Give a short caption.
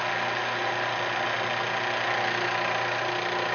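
Belt sander mounted upside down, its motor and belt running steadily, while the edge of a shoe sole is sanded down against the moving belt.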